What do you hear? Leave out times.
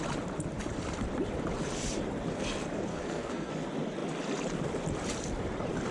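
Wind buffeting the microphone, with the rush of moving river water beneath it and a few scattered small clicks.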